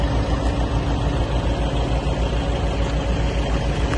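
An engine idling steadily, with an even low pulse.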